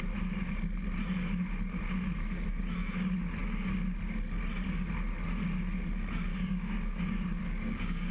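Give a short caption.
Recumbent trike rolling along a concrete trail: a steady low hum and rumble from the tyres and chain drivetrain, picked up close by a camera on the front boom.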